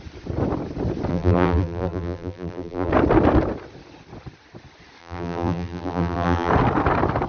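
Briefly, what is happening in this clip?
Strong wind buffeting the microphone in gusts: a rough, low noise that swells and fades.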